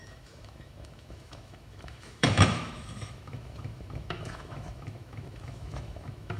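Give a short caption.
Wooden spoon stirring soup in a stainless steel pot, knocking against the pot's side now and then.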